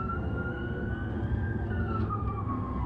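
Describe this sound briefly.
Police car siren on a slow wail: the pitch jumps up quickly, keeps climbing slowly.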